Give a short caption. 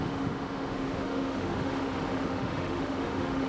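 Bus engine and road noise heard from inside the cabin: a steady drone with a held hum.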